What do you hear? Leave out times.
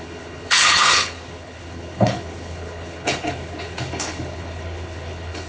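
Plastic housing of an embroidery machine being pried open and its cover pulled off.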